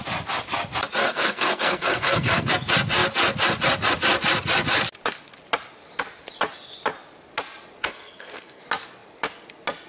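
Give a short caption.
Hand sawing through a wooden pole laid across a stump.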